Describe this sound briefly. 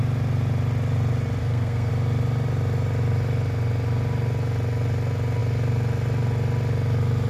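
Honda GX80 single-cylinder four-stroke petrol engine running steadily, powering a sugarcane juice machine.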